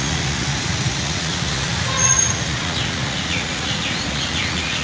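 Outdoor ambience: a steady low rumble of distant traffic, a short pitched toot about two seconds in, and a run of quick, high bird chirps through the second half.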